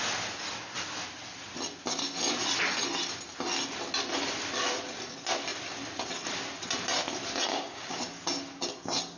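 Perforated metal spatula stirring and scraping amaranth seeds as they dry-roast in a hot metal kadhai, over a steady hiss from the hot seeds; the scrapes and clicks start about one and a half seconds in.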